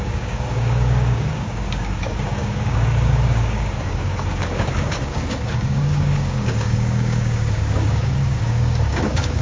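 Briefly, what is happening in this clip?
Off-road jeep engines running at low revs, rising and falling in pitch as the jeeps crawl over boulders, with scattered clicks and knocks of tyres and chassis on rock.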